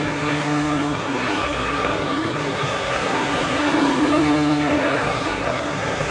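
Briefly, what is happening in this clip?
Philips SmartPro Active robot vacuum cleaner running, a steady whirring hum from its suction fan and brush motors as it moves and its side brushes sweep the tile floor.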